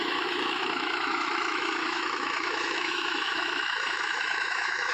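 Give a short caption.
Swaraj 843 XM 4WD tractor's three-cylinder diesel engine running steadily under load while it pulls a tillage implement through the soil in deep ploughing.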